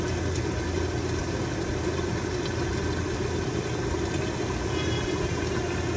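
Lidded pan of chicken curry boiling on the stove, over a steady, even low hum.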